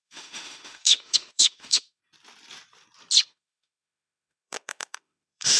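Crinkling and rustling of a plastic shopping bag as a cat plays beside it, in several sharp bursts during the first half. A few quick clicks come near the end.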